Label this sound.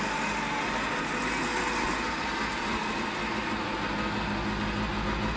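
motorcycle engine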